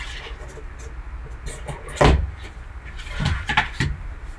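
A cardboard card box being opened by gloved hands: the lid is worked off with light rubbing, a sharp knock comes about two seconds in, and a few softer taps follow near the end.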